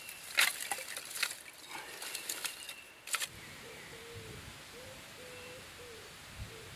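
Split firewood sticks clattering and knocking together as they are handled and stacked, in a run of sharp irregular clacks. About halfway through these stop and a low rumble of thunder takes over.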